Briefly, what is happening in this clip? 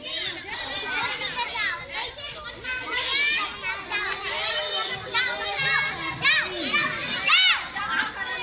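A crowd of young children chattering and calling out all at once, many high voices overlapping without a break.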